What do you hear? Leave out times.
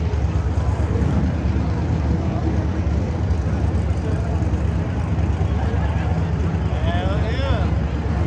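Steady low engine rumble of idling drag cars waiting to race, with crowd chatter over it.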